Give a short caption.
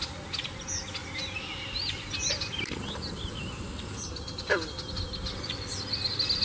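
Marsh birds calling.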